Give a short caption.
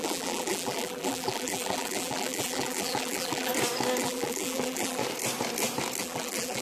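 A honey bee colony buzzing in an open hive: a steady, even hum.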